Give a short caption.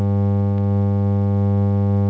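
Steady electrical hum with a stack of overtones, strongest in its low notes, unchanging throughout. It is a transfer or playback hum on the track of a newsreel that has no sound of its own.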